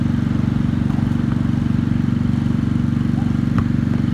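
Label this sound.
engine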